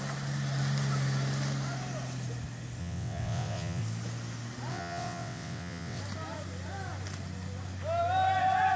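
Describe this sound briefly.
Nissan Patrol GR Y60 off-roader's engine working hard as it drives past over loose ground.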